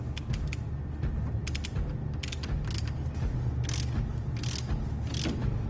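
Hand ratchet with a 17 mm socket clicking in short bursts, roughly one burst a second, as a suspension nut is turned.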